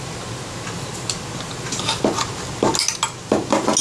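Small metal clicks and taps from a Kodak Retina IIIc's front door being worked off its hinge and lifted away from the camera body, a quick run of them in the last two seconds.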